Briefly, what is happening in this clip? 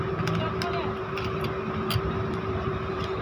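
A steady low hum with one constant pitched tone, and a few faint clicks.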